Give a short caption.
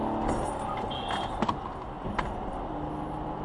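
Car on the road heard from inside the cabin: a steady road-noise hiss.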